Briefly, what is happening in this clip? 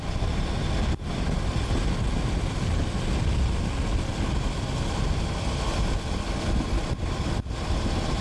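Steady wind buffeting on the camera microphone of a moving Honda CBR250R motorcycle, with the bike's engine running at a steady cruise underneath.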